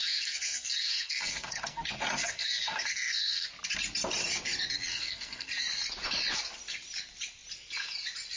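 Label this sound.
swiftlet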